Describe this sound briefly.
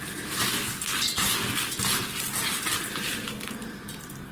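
Hands pressing a herring fillet into a coarse salt curing mix in a stainless steel bowl: a gritty crunching and rustling of the granules.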